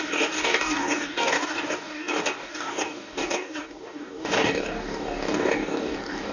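Toy gyroscope spinning on its pedestal stand, its rotor whirring steadily.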